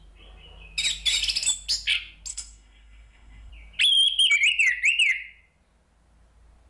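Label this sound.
thrush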